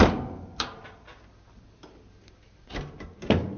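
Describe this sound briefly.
Oven top panel being lowered and settled onto the cooker body.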